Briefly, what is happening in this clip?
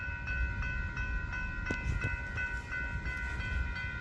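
Railroad crossing warning bell ringing continuously while the crossing signals are activated.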